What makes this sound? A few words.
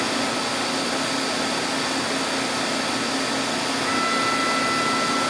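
CNC lathe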